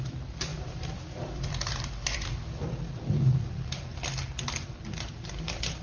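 Pan of Maggi noodles simmering in water on the stove, with irregular small pops and crackles from the bubbling liquid over a low steady hum.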